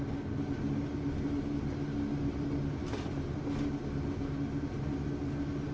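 Motor home running across an open steel grating bridge deck, heard from inside the cab: a steady hum from the tyres on the grate and the engine, over road noise. Two faint clicks come a little past two and a half and three and a half seconds in.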